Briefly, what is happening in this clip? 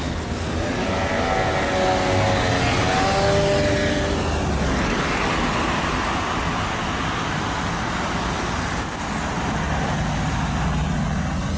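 French two-tone emergency sirens over city traffic.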